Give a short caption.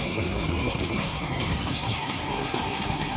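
Darjeeling Himalayan Railway steam toy train running along the track: a loud, steady rumble and rattle of the train with some clickety-clack.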